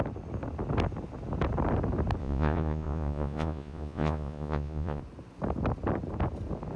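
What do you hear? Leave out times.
Heavy wind buffeting the microphone in gusty crackles, over the low running sound of an XPT diesel passenger train moving past.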